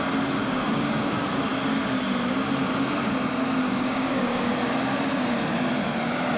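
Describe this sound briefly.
Alcohol-fuelled super stock pulling tractor engine running flat out under load as it drags the weight sled. It makes a loud, unbroken engine note whose pitch wavers slightly as the tractor works down the track.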